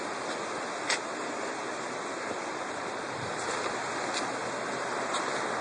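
River rushing over riffles below the bridge: a steady hiss of moving water, with one brief click about half a second in.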